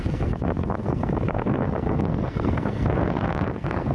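Wind buffeting the microphone: a loud, gusty rumble with irregular crackles and pops, and no clear engine tone standing out of it.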